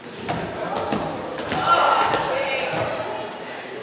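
Running footsteps in sneakers on a stage floor: several thuds in the first two seconds. A voice sounds about two seconds in.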